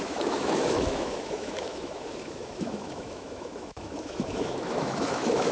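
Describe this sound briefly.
Rough seawater washing and sloshing in uneven surges.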